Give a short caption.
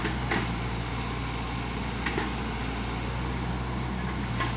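SANY SY55C mini excavator's diesel engine running steadily as it digs mud, with scattered short sharp knocks and clanks from the working machine.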